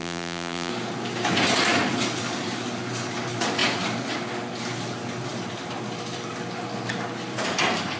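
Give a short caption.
Electric garage door opener running as it raises a sectional aluminium garage door: a steady motor hum under the rattle of the door in its tracks.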